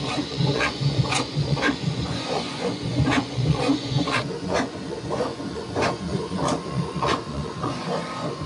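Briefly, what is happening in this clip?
Bambu Lab 3D printer running a print: stepper motors whirring in shifting pitches as the toolhead moves.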